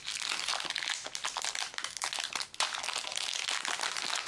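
Foil wrapper of a Magic: The Gathering booster pack crinkling and tearing as it is ripped open by hand: dense, irregular crackling, with one sharp crack a little past halfway.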